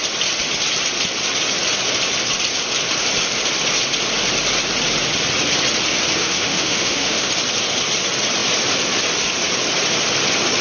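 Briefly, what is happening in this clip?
Hailstorm: hailstones and heavy rain falling hard, a dense steady hiss full of small rattling ticks.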